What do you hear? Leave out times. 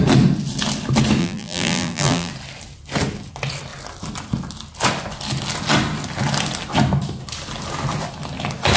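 Hands squishing and folding a large mass of old slime mixed with foam clay, beads and glitter, giving a sticky squishing with many small crackles.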